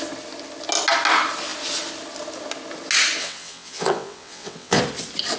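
A run of sharp metallic clinks and knocks from small steel test parts being handled: a quick cluster about a second in, a loud single clink about three seconds in, and a few more near the end. A faint steady hum with several pitches runs underneath and stops about three seconds in.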